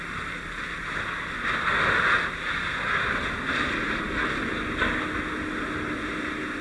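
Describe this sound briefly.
Fire hose stream spraying steadily onto a burned-out truck cab, water rushing and spattering on metal, with wind rumble on the microphone.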